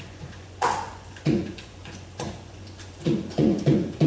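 Borax-activated white glue slime being kneaded by hand in a bowl: a sharp click about a second in, then a string of short squelches, several close together near the end.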